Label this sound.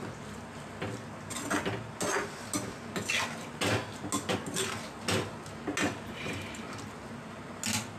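spatula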